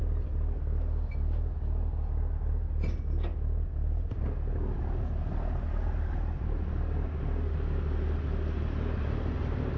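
Truck engine running steadily while driving, a deep drone heard from inside the cab, with a few sharp clicks about three to four and a half seconds in.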